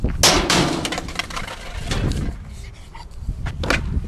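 A skateboard slammed down onto asphalt: a loud crack about half a second in, followed by the clatter of the deck and wheels bouncing. A further sharp knock comes near the end, over a low wind rumble on the microphone.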